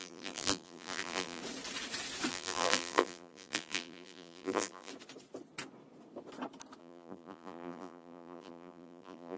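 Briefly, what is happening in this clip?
Leather and hand tools being handled on a workbench: scattered clicks, taps and clacks.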